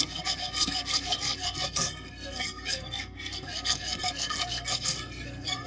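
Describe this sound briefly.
Wire whisk scraping rapidly and steadily against the bottom of a nonstick saucepan, stirring butter cubes in lemon juice.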